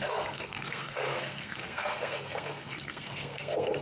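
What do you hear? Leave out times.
Chicken and potato curry bubbling in an aluminium kadai.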